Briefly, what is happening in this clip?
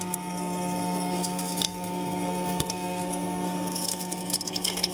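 Lincoln Electric HyperFill twin-wire MIG welding arc burning steadily: a continuous crackling hiss full of small pops.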